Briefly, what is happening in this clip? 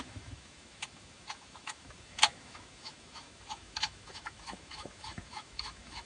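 Small screwdriver driving screws into the metal mounting bracket of a replacement touchscreen, heard as scattered light clicks and ticks of metal on metal.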